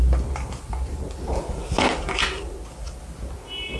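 Tarot cards being handled: two sharp clicks about half a second apart near the middle as a card is drawn and snapped from the deck, with fainter card-handling ticks around them.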